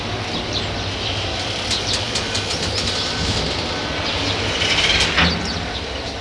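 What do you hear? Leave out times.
Steady low rumble of a train.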